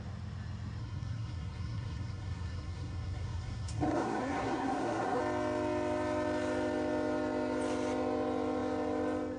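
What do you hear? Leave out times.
A CSX freight train's diesel locomotives rumble as they approach.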